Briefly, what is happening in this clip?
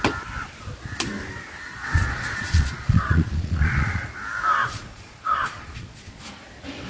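Crows cawing again and again in harsh, rasping calls.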